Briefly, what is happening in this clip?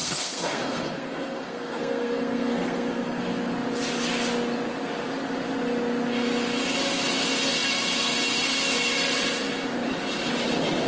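Sawmill head rig running: the shotgun-fed log carriage travels back and forth on its track over a steady machinery hum.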